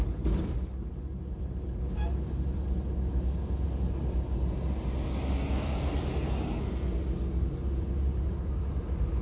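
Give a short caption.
Car driving slowly on a paved street, its engine and tyre rumble steady and low.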